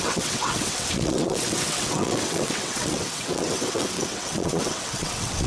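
Strong wind buffeting the microphone in irregular gusts, each rising and falling over a fraction of a second.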